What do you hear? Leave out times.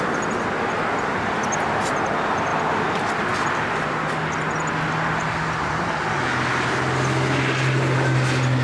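Outdoor road-traffic noise.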